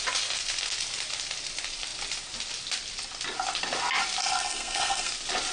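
Crisp fried soya chunks tipped into a hot kadhai of mustard-seed and green-chilli tempering and stirred with a wooden spatula: light sizzling with the chunks clattering and scraping in the pan, and a sharper knock about three and a half seconds in.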